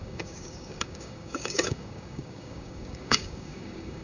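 Clicks and rattles of an airsoft Type 89 knee mortar replica being handled. A few light clicks, then a short rattling cluster, then one sharp click about three seconds in, the loudest.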